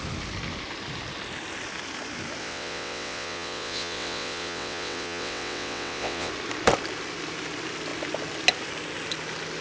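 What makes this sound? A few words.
goose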